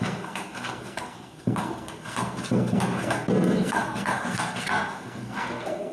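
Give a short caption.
Metal spoon scraping and clicking against a steel bowl as flour and cornflour are stirred into batter, with a little water poured in from a plastic jug.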